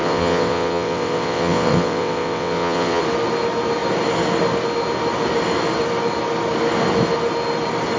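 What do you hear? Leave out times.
Bissell upright vacuum cleaner running steadily with a humming whine as it is pushed back and forth through a pile of fluff on a rug, its sound swelling and dipping slightly with each stroke.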